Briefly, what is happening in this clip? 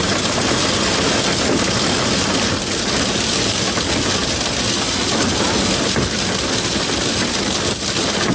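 Hail and rain drumming on a car's roof and windows, heard from inside the cabin.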